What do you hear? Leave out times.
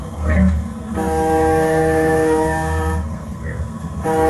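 CNC router spindle driving a 3 mm endmill through 304 stainless steel under flood coolant.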